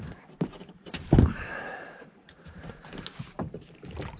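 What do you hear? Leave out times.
Knocks and thumps on an aluminum boat's deck and hull as people shift their feet and move about.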